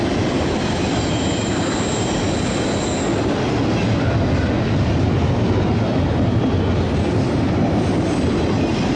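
Double-stack intermodal freight train's well cars rolling past close by: a loud, steady rumble of steel wheels on rail, with a thin high wheel squeal coming and going.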